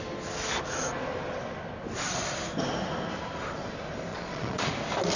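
A woman breathing out hard in short gusts a second or two apart while working through a set of low cable rows, with a sharp clack about four and a half seconds in.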